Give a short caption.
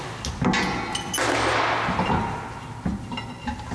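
Metal clanking and scraping as a rear brake caliper is moved around on its mount by hand, metal knocking on metal.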